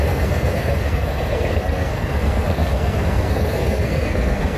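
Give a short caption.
Freight train cars rolling past close by: a steady rumble with wheel clatter on the rails.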